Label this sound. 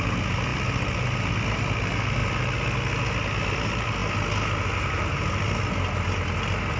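engine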